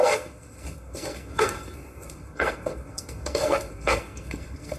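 A spatula stirring corned beef and mixed vegetables in a speckled non-stick wok, scraping and knocking against the pan in separate strokes about once a second.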